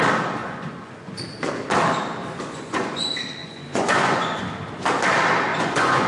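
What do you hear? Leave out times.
Squash rally.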